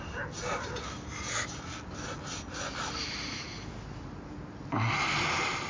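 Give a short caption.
Rustling and scraping of clothing and rope, with heavy breathing, as a man tied to a log wall shifts.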